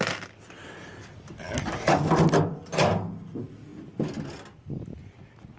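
Handling noise from small hardware: a few separate knocks and clatters of toggle switches and loose nuts being picked through on a plastic case lid, the busiest stretch about two seconds in.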